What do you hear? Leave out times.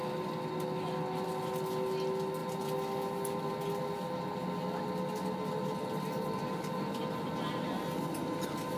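Airbus A320-214 cabin noise at the over-wing window: the CFM56 jet engines run steadily with a rumble and a whine.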